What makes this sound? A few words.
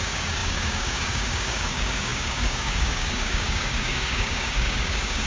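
waterfall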